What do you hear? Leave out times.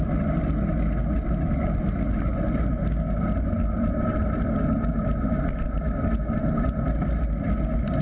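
Wind rush and tyre-on-tarmac rumble on a GoPro Hero 3 mounted on a mountain bike coasting downhill: a loud, steady low rumble with no breaks.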